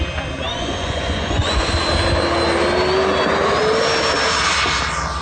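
Engine of a radio-controlled scale model JF-17 jet whining on its takeoff run, rising in pitch and loudness as it speeds up. It is loudest as it passes about three and a half to four and a half seconds in, then drops in pitch and fades as it climbs away.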